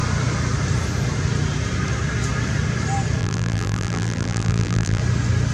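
Steady low rumble and hiss of outdoor background noise, with a few faint ticks around the middle.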